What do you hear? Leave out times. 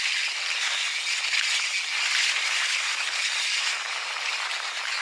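Mountain bike riding fast down a dry dirt singletrack: a steady hiss of tyres rolling over dirt.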